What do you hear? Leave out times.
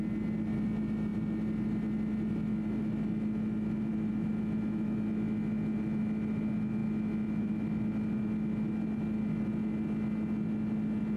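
Cabin noise inside a Boeing 767-300 in flight: the twin jet engines and airflow give a loud, steady drone with a low hum and a few fainter higher tones, unchanging throughout.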